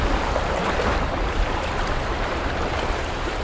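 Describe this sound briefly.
Small waves washing on a lakeshore: a steady rush of water that swells and ebbs.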